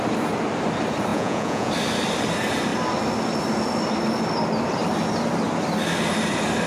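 A JR 201 series electric multiple unit approaching and slowing into a station. It makes steady rail running noise, with thin high-pitched tones that come in about one and a half seconds in and again near the end.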